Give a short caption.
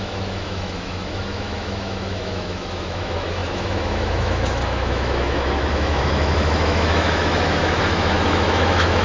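A coach's rear-mounted Detroit Diesel Series 60 14-litre six-cylinder turbo diesel, heard from inside the cabin while under way, with road noise.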